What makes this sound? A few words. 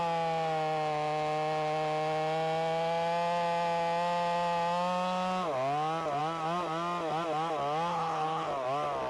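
chainsaw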